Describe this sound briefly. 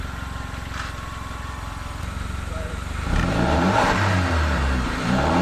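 Hyundai Veloster four-cylinder engine heard through its stock exhaust.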